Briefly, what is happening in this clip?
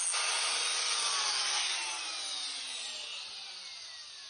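Clicks and clinks of small hardware being handled.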